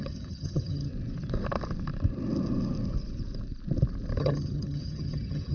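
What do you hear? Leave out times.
Scuba diver breathing underwater.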